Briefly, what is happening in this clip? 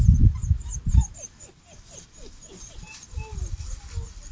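African wild dogs squeaking.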